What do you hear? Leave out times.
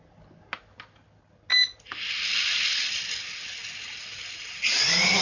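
Small toy quadcopter drone.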